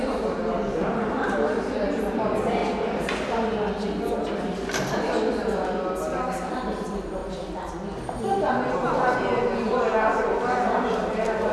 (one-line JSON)
{"title": "Rijeka, Dolac 1, MMSU, Pierre Schaefer", "description": "- Interlude - Presentation of Conference Pierre Schaeffer: mediArt", "latitude": "45.33", "longitude": "14.44", "altitude": "15", "timezone": "Europe/Berlin"}